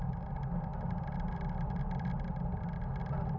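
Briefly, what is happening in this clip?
1950 Dodge pickup truck running steadily at racing speed on track, its engine under load with road and wind noise, heard from a camera mounted on the truck.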